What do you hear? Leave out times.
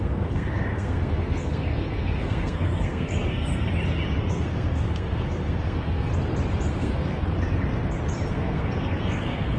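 Woodland ambience.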